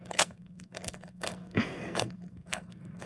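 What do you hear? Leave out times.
Plastic 3x3 Rubik's cube being twisted by hand: a run of short, sharp clicks and clacks at irregular intervals as its layers are turned one after another.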